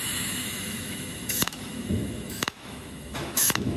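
Cold welding machine firing pulsed arcs from its tungsten electrode to melt 2 mm filler wire onto steel nuts, one short sharp burst about every second.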